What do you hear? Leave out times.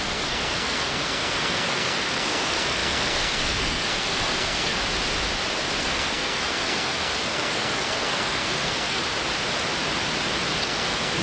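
Very heavy thunderstorm downpour falling steadily, a dense, even hiss of rain.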